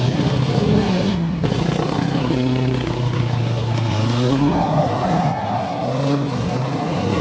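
Engines of several small derby pickup trucks revving hard, their pitch sweeping up and down as they accelerate and slow through the arena dirt.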